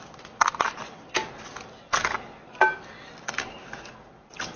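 Cooked sheep's head being torn apart by gloved hands: a run of sharp, separate crackles and snaps of bone and cartilage with wet, sticky tearing, one of them with a brief squeak.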